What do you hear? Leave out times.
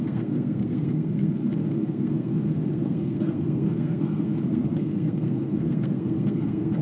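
Steady low drone inside the cabin of a Boeing 777-300ER in flight: the noise of its GE90 turbofan engines and the airflow over the fuselage, heard from a window seat over the wing.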